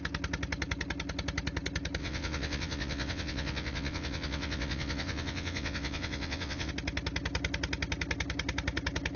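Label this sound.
boat engine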